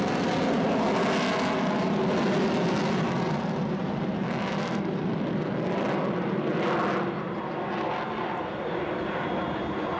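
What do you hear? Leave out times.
Avro Vulcan bomber's four Rolls-Royce Olympus turbojets at high power as it passes and climbs away.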